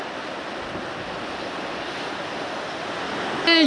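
Steady rush of ocean surf breaking on a rocky shore, with a brief voice near the end.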